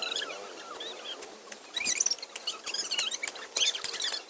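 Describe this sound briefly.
A hoe chopping and scraping through weedy soil and dry grass: many irregular sharp strikes with rustling of the cut grass.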